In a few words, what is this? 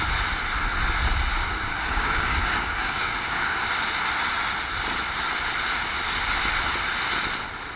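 firework fountain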